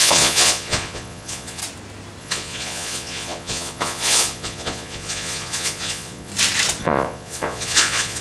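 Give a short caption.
Dough being worked by hand.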